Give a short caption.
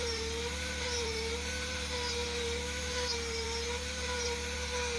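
Dremel rotary tool running at high speed with its bit cutting into wood, a steady whine whose pitch dips and wavers again and again as the bit is pressed in to carve feather detail.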